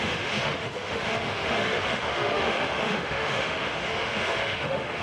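Steady, loud jet engine noise: a continuous rush with a faint whine underneath and no breaks.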